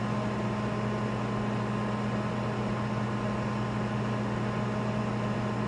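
A 1988 Sharp Carousel II microwave oven with its outer shell off, running at full power: a steady hum under the even rush of its cooling fan. It is drawing about 10 amps, right at its 1.2 kW rating, a sign that the replacement magnetron is working properly.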